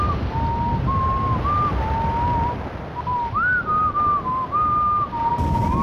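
A tune whistled in single clear notes that slide and hop between pitches, over a steady wash of surf-like noise.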